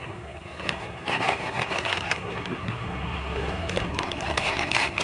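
A plastic Tic Tac snack packet crinkling and rustling as it is squeezed and tipped out over a bowl, getting busier after about a second.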